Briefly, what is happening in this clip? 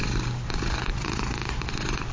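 Domestic cat purring steadily.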